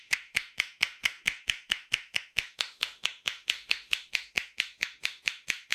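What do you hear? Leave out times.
Head-massage percussion.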